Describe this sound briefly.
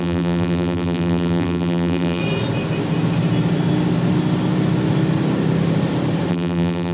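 A taxi's engine and road noise heard from inside the cabin as the car drives in city traffic, the engine note rising slightly as it picks up speed.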